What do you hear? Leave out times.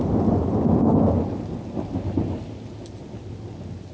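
Rolling thunder with light rain.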